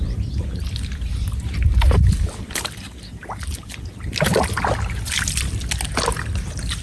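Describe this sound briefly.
Bare feet squelching and sloshing through soft, waterlogged mangrove mud, one step after another, the feet sucking out of the mud.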